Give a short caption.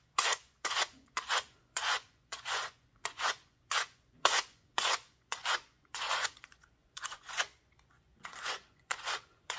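Two wire-bristled pet slicker brushes drawn against each other to card Samoyed fur into roving.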